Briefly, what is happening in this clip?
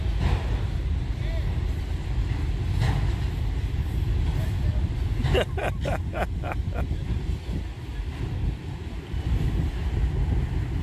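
Freight train of autorack cars rolling past: a steady low rumble of wheels on rail.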